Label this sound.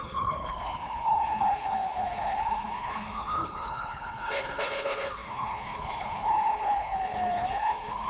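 siren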